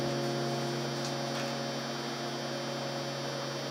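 Steady electrical mains hum with a stack of even overtones, heard under the last electric keyboard notes as they fade away.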